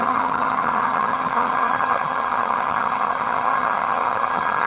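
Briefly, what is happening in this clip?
WMW UPW 63 two-roll thread rolling machine running with a steady mechanical hum and a high hiss.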